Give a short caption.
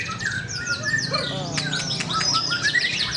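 White-rumped shama (murai batu) singing loudly in a dense, unbroken run of varied chirps, trills and whistles, with other caged songbirds singing over it. A low murmur of voices lies underneath.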